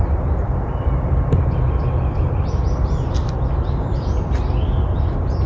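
Small birds chirping a quick run of short calls, starting about a second in and fading out near the end, over a steady low rumble.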